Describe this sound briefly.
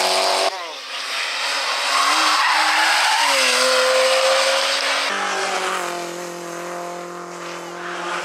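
Rally cars driven flat out through a hairpin bend one after another, their engines revving up and down with gear changes, with tyres squealing as they slide.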